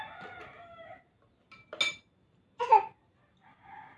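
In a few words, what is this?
rooster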